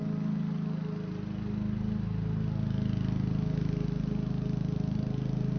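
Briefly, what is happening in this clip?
Honda self-propelled walk-behind mower's single-cylinder four-stroke engine running steadily under load as the blade mulches buffalo grass, growing gradually louder as the mower comes closer.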